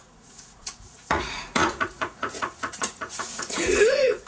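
A quick run of sharp clicks and clatters, several a second, like kitchen utensils knocking, followed near the end by a short rising-and-falling squeal from a child.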